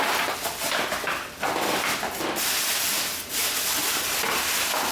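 Tissue paper and a shiny gift bag rustling and crinkling as a present is pulled out, in uneven bursts.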